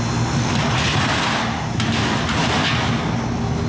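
Walk-in cooler condensing unit running, a steady rush of condenser-fan air over a low compressor hum. A few light clicks of the louvered sheet-metal cover being handled come about halfway through and near the end.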